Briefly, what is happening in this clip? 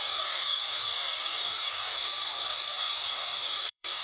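Large sawmill band saw running and cutting a long mahogany log: a loud, steady rushing noise with a high, steady whine on top.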